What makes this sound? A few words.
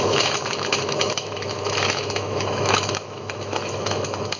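plastic packaging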